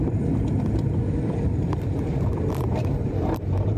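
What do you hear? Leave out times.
Car running along a road, heard from inside the cabin: a steady low engine drone with road noise and a few light clicks.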